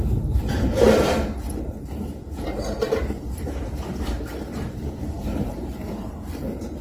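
Buffalo being hand-milked: repeated squirts of milk into a partly filled steel bucket. A louder, short burst of noise comes about half a second in.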